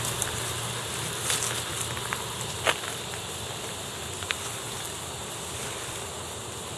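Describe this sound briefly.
Steady high hiss of insects in the bush, with a few faint short clicks.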